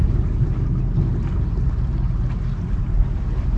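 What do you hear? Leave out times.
Wind buffeting the action camera's microphone: a steady, fluttering low rumble.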